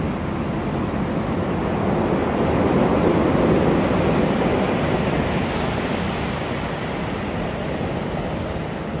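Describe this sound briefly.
Ocean surf.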